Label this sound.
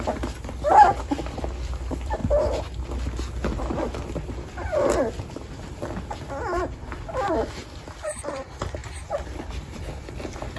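puppy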